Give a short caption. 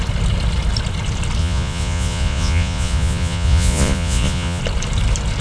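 Steady trickle of water running into a small garden pond.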